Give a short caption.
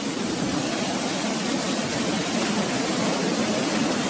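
Steady, unbroken rush of water from a waterfall.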